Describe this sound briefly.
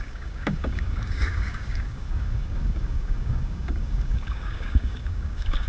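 Canoe paddles dipping and pulling through lake water, with repeated swishes and splashes from the strokes and a few sharp knocks of a paddle against the canoe. A low wind rumble sits on the microphone throughout.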